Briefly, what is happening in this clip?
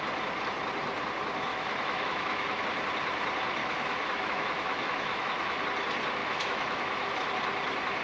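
Grain truck's engine running steadily.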